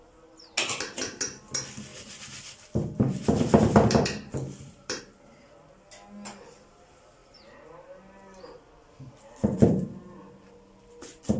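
A metal spoon and knife clink and scrape against an aluminium baking tray and bowl as milk-and-egg mixture is spooned over filo pastry. About three seconds in there is a louder, rough, low sound lasting about two seconds.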